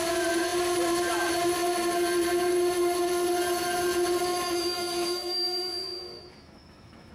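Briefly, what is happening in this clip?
Amtrak Genesis locomotive 822 and its Northeast Regional train pulling into a station.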